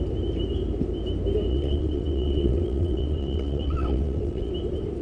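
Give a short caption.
Steady outdoor ambience: a low rumble under a thin, wavering high-pitched trill, with no distinct impacts.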